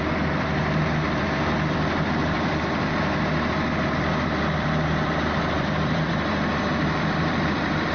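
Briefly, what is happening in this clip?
Cummins KTA1150 six-cylinder turbocharged diesel engine, freshly overhauled, running loud and steady under load on its trial run as a generator set.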